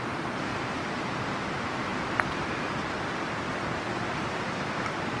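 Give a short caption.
A steady rushing hiss, with a few isolated sharp pops from a burning wood campfire.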